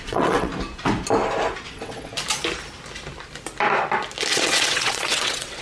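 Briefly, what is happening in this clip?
Knocks, clinks and thunks of a saucepan and kitchen things being handled, a series of separate sharp sounds.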